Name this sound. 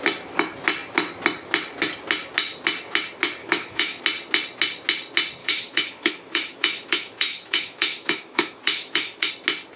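hammer on anvil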